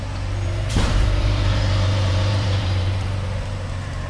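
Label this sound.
car engine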